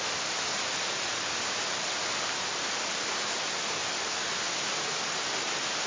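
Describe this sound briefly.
Tukad Cepung waterfall pouring into a rock cave, together with the stream cascading below it.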